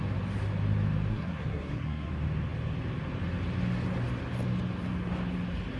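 Tram running, a steady low hum and rumble with no sudden events.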